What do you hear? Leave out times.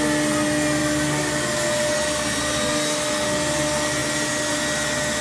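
Multicam MG204 CNC router running, its 5-horsepower Colombo spindle and servo-driven gantry moving the head over the table: a steady motor hum and whine with several steady tones.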